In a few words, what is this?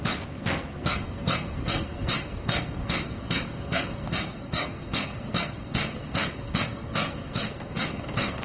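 diaphragm pump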